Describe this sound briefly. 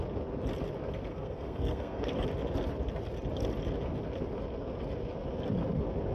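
Motorcycle running at low speed over a rough dirt road: a steady engine and road noise with rattles and knocks from the bumps.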